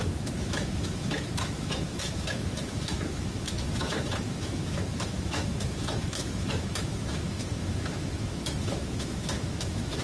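Playing cards dealt one at a time onto a pile on a wooden stool top: a faint, steady run of soft ticks, about three a second.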